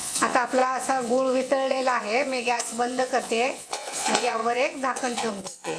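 Metal spatula stirring and scraping jaggery-coated bitter gourd pieces around a black kadhai, the scraping squealing in shifting pitches over a light sizzle of the frying.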